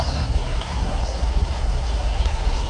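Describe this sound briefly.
Outdoor ambience.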